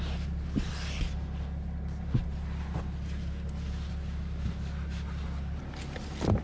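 Chevy Silverado pickup engine idling steadily with a low hum, the truck left running for its heater. A few soft knocks come from the foam mattress topper being laid across the back seat, and a louder knock comes near the end.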